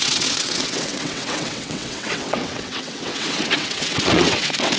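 Open wood campfire crackling and hissing steadily, with scattered sharp pops and a dull knock a little past four seconds in.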